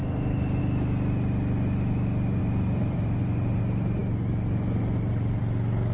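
Harley-Davidson Dyna's V-twin engine running at a steady throttle while cruising, heard from on the bike with wind rush on the microphone. A faint high whine slowly falls in pitch over the engine note.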